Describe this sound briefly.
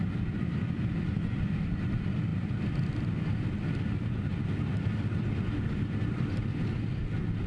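Steam-hauled passenger train running at speed, heard from an open carriage window: a steady rush of wind and wheels on the rails.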